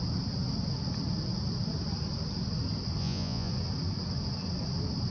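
Insects droning in one steady, high-pitched unbroken tone, over a low steady rumble, with a brief louder rasp about three seconds in.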